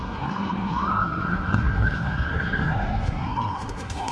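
Emergency-vehicle siren wailing: its pitch climbs slowly for about two seconds, drops back, and starts climbing again near the end, over a steady low rumble.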